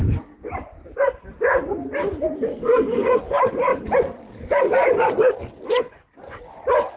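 Shelter dogs barking repeatedly, many short barks overlapping in quick succession.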